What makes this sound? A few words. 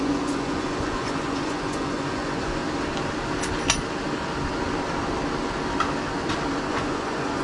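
circular saw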